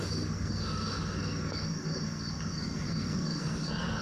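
A cricket chirping steadily, about three chirps a second, over a faint low hum, with a few faint clicks as a wrench snugs up an engine drain plug.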